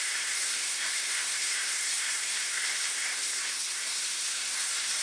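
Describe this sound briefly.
Harbor Freight plasma cutter torch cutting through a steel 6-inch I-beam: a steady, loud hiss of the air-driven arc that does not let up.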